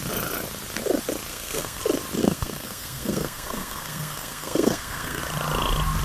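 Black-and-white domestic cat purring faintly while being stroked, in a pulsing rhythm of about two beats a second.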